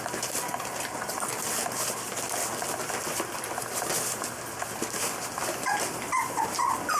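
Three-week-old golden retriever puppies whimpering: a quick run of short, high squeaks in the last few seconds, over faint pattering and rustling of paws on newspaper.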